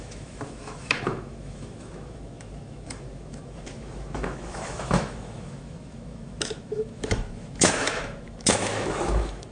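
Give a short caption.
Pneumatic finish nailer firing nails through walnut door trim: about six sharp single shots at uneven intervals.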